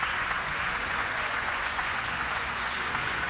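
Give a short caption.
A large audience clapping steadily, a dense and even applause.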